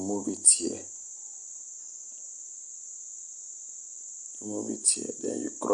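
A man's voice, low and indistinct, briefly at the start and again near the end, over a steady high-pitched whine or hiss that runs throughout.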